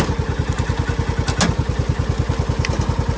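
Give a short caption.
A vehicle engine running slowly with an even low throb.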